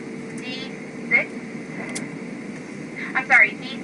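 Steady low cabin noise of a Boeing 737-800 taxiing after landing, with a faint steady hum. Brief bits of a cabin PA announcement come through over it, loudest near the end.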